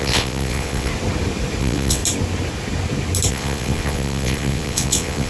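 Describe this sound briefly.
Steady low room hum with about five brief, light taps scattered through it.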